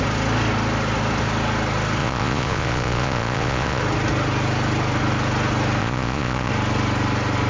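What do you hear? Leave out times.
Harbor Freight Predator 212cc single-cylinder four-stroke engine running steadily through its stock muffler.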